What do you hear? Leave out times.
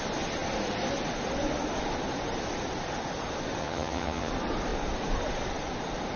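Blizzard wind blowing steadily as a dense rushing hiss.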